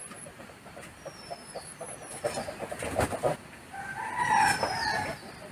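A rooster crows once, faintly, about three and a half seconds in: a call of a second and a half with several tones together. Over it are short, high, falling chirps of small birds, and a little before the crow there is a brief soft rustling.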